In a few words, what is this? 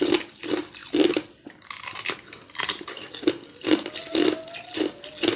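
ice chewing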